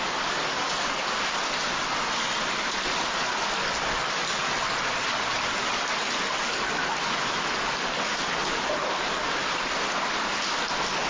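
Underground cave river rushing as a steady noise of flowing water, with a few brief sharper splashes on top.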